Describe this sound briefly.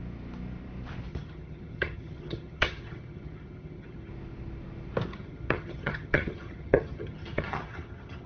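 A wooden spoon scraping and knocking against a plastic mixing bowl as pie filling is scraped out into pie shells: a string of irregular short taps and knocks over a low steady hum.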